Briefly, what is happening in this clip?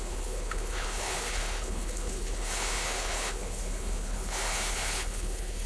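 Steady background hiss over a low hum.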